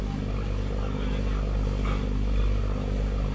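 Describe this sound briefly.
Boat engine running steadily at speed, a constant low drone, with water rushing past the hull.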